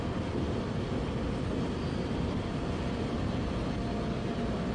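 Steady low rumbling ambience of an underground subway platform, with trains standing at the platform screen doors.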